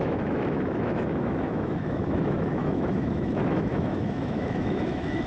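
Steady wind noise buffeting the microphone, with a faint, even high whine coming in near the end.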